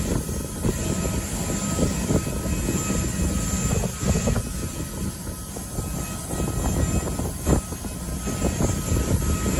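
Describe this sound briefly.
Jet airliner noise.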